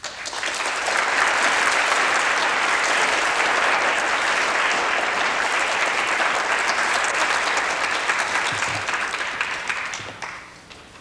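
Audience applauding steadily, dying away about ten seconds in.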